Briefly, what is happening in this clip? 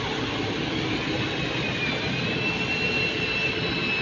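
Large diesel engine idling steadily.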